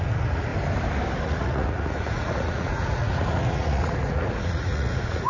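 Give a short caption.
Wind buffeting the microphone over a steady low rumble.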